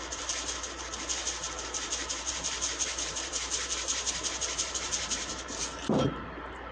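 Gold sprinkles rattling in a small plastic shaker jar as it is shaken over a bowl, a fast, steady rattle. About five and a half seconds in there is a single sharp knock, the loudest sound, as the shaker is set down.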